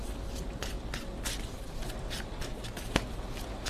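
A tarot deck being shuffled and handled: a run of short, irregular card flicks and rustles, with one sharper click about three seconds in.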